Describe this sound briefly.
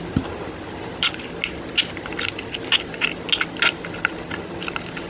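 Wet, sticky slime being kneaded, poked and stretched by hand in a bowl, giving irregular small squelches, clicks and pops with short quiet gaps between them.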